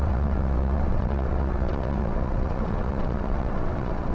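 Scania tour coach's diesel engine and road noise heard from the driver's cab, a steady low drone as the coach rolls along at an easy pace.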